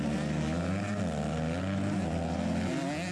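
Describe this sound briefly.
Several motocross dirt bikes racing. Their engines rev up and down over and over and overlap as the bikes power through the corners.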